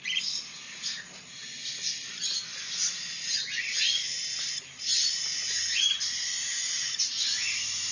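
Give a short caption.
Cockatiel chick food-begging calls during hand-feeding: many short rising chirps repeated over a raspy hiss.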